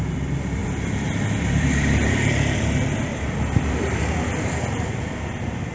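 Steady rumble of road traffic, with a single light tap about three and a half seconds in.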